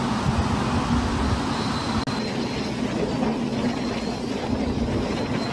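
Storm wind and heavy rain blowing in a steady, loud rush, the gusts buffeting the microphone. The sound drops out for an instant about one and a half seconds in.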